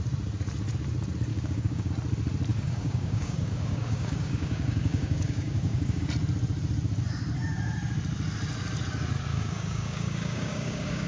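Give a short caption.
A motor vehicle engine running at a steady idle, a continuous low rumble, with a few faint clicks and higher sounds over it.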